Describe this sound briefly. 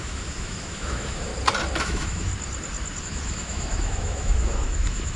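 Night-time outdoor background: an insect trilling steadily at a high pitch with an even pulse, over a low rumble.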